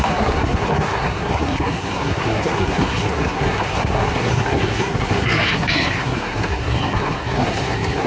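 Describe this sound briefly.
Small Yamaha outboard motor running steadily at trolling speed, mixed with water washing against the aluminium hull and wind on the microphone.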